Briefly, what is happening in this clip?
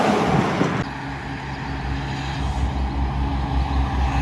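Heavy diesel trucks passing on the road.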